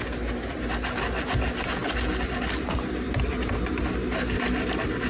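Fingers rubbing aluminum tape down onto a plastic trim panel: a faint, dry scratchy rubbing with a few small clicks.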